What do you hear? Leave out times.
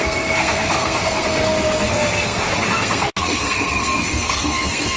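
Train running at high speed, heard from the gap between two coaches: steady rumble and clatter of the wheels over the rails, with a steady high squeal from the wheels.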